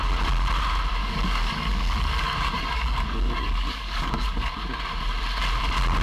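Loud, steady wind buffeting on a low-mounted action camera's microphone, mixed with the rumble and hiss of sliding over snow.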